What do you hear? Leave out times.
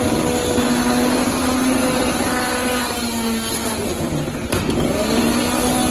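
Beetleweight combat robots fighting: a spinning weapon whines at a steady pitch over a constant noisy din.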